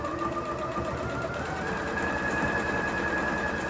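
Electric sewing machine running at a steady stitching speed, a rapid even needle rhythm with a motor whine. About one and a half seconds in, the whine steps up in pitch as the machine speeds up.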